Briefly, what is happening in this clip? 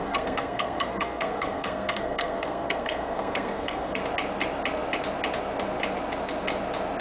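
Floppy-drive stepper motors of a homemade pen plotter stepping as it draws.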